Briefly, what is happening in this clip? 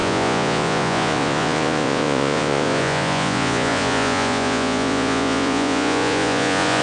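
Ducati 1000DS air-cooled L-twin racing engine at full throttle, heard from onboard the bike, rising in pitch through the gears with a sharp drop at each of several upshifts.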